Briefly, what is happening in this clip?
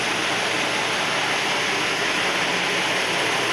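Amagi Railway diesel railcar running along the line, heard from inside the car.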